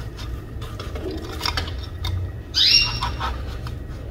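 Hands working through the gravel and roots in a clay orchid pot, with light scattered clicks of stone. About three seconds in comes a short, high chirp, the loudest sound.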